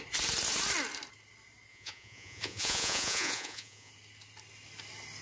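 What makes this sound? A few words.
impact wrench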